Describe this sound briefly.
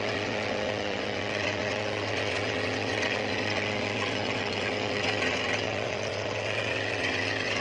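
Honda four-stroke brush cutter engine running steadily at high speed, driving a weeder attachment through dry soil. Its pitch wavers slightly as the head digs in, with a few sharp ticks along the way.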